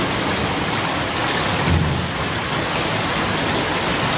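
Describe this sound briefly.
Heavy rain pouring steadily in a thunderstorm.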